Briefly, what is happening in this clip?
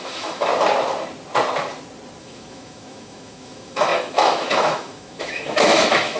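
Rummaging in a kitchen wall cupboard.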